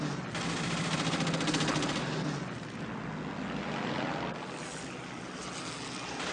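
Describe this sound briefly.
Film soundtrack of several propeller fighter planes in flight: a steady engine drone that shifts slowly in pitch.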